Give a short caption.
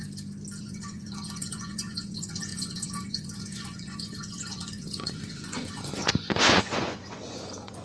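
Aquarium water dripping and trickling over a steady low hum.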